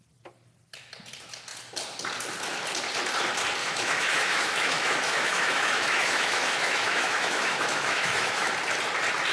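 Audience applauding: after about a second of near silence the clapping starts, builds quickly, and holds steady.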